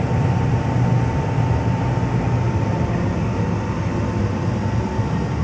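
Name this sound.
mechanical hum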